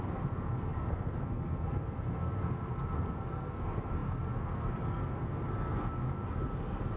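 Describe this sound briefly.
Steady road noise inside a car cabin at highway speed.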